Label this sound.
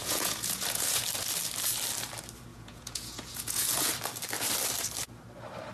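plastic film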